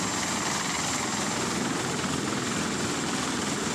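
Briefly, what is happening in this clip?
CH-53E Super Stallion heavy-lift helicopters running with rotors turning: a steady dense turbine-and-rotor noise with a thin high whine.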